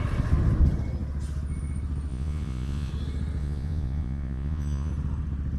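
GPR 250 motorcycle engine running steadily, briefly a little louder about a second in.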